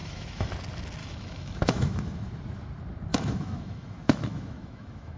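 Fireworks display: shells bursting with sharp bangs every second or two, four of them loud and one faint, each trailing off in a rumbling echo.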